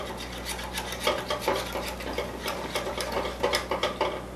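Small stainless steel whisk stirring sauce in a stainless steel saucepan, scraping and clicking against the pan's sides and bottom in an irregular rhythm of about two or three strokes a second, as a cornstarch sauce is kept moving on the heat until it thickens.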